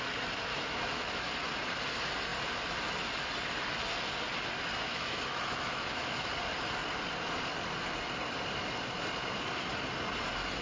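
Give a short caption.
Steady street traffic noise while a saloon car stuck in packed snow spins its wheels and runs its engine, trying to rock free.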